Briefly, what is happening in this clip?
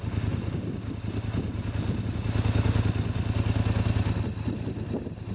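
Dirt bike engine running.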